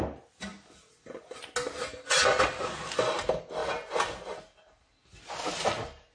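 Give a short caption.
Thin galvanized steel panels and brackets of a raised garden bed kit being handled, set down on a wooden workbench and fitted together: repeated metallic clanks, rattles and scrapes, some with a brief ringing note.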